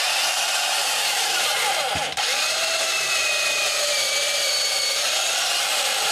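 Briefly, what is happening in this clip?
Restored Zephyr electric drill running with a twist bit boring into a wooden board, in three long runs with short stops between.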